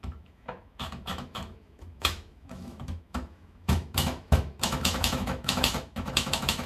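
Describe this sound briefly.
Brigitte portable manual typewriter being typed on: fast runs of sharp key and typebar strikes in several long bursts, broken by short pauses.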